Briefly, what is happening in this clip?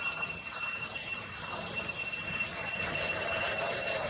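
Insects droning steadily in the background: a continuous high-pitched note with a fainter, higher one above it.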